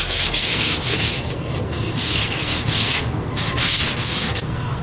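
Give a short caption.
Hand sanding of a wooden tabletop with an abrasive pad.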